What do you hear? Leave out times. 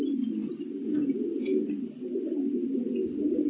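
A flock of domestic fancy pigeons cooing together, many overlapping low calls with no break.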